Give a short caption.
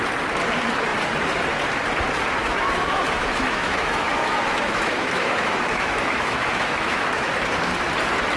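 Audience applauding steadily: dense, even clapping that holds at one level throughout.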